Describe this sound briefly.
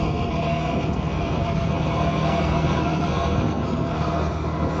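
A passenger boat's engine running with a steady drone, over a steady rushing of wind and water.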